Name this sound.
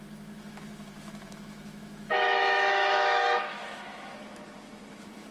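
train horn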